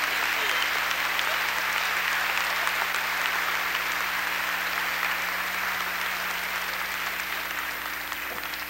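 Large audience applauding steadily, thinning out near the end.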